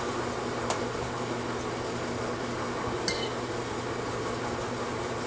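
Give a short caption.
Steady fan-like hum and hiss.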